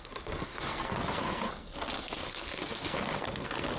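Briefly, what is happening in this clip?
Plastic trash bags and packaging rustling and crinkling as items are handled and moved around, with many short crackles and knocks.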